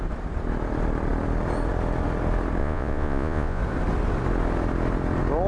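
KTM Duke 250's single-cylinder engine running steadily at highway cruising speed, heard with the rush of wind and road noise from riding at about 70–77 km/h.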